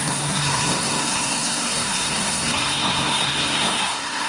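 Angle grinder with a cut-off wheel cutting through metal tubing: a steady grinding hiss over the motor's hum, starting abruptly and changing slightly about three and a half seconds in.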